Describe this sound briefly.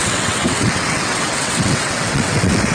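Waterfall plunging into a rocky pool.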